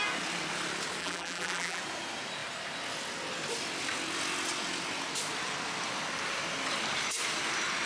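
Busy street traffic: motorbikes, cars and a truck running past, a steady rush of noise, with a few short clicks scattered through it.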